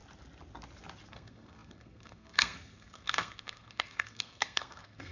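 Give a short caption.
Shell of a frozen, roe-filled female swimming crab cracking and crunching as it is broken apart by hand in rubber gloves: a few scattered snaps.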